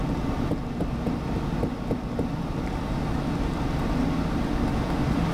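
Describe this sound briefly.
Steady low rumbling background noise throughout.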